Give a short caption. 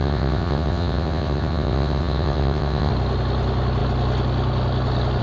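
Farm tractor engine running steadily while driving, heard close from the open driver's seat.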